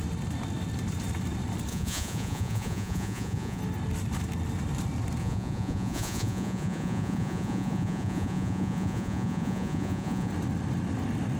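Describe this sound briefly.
Airbus jet airliner cabin noise on landing: a steady engine rumble and whine on final approach.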